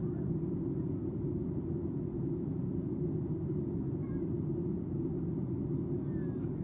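Steady in-flight cabin noise of a Boeing 737-8 MAX heard from a window seat: a deep, even rush of airflow and engine noise.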